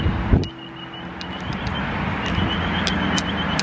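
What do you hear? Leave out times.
Road traffic noise of passing cars, with wind blowing across the microphone.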